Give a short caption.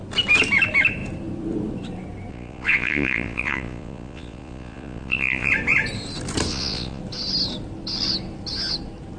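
Red-vented bulbuls calling at a feeding.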